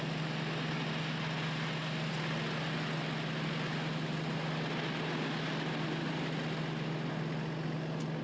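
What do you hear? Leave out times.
A loud, steady low rumble of wildfire field audio.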